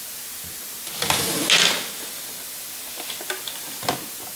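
A stack of baseball trading cards handled and thumbed through: a brief rustle of cards sliding over one another about a second in, ending in a sharp click, then a few faint ticks of card edges.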